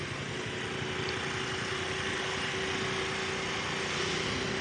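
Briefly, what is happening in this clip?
Motorcycle engine running steadily as it rides along, with wind rumbling on the microphone.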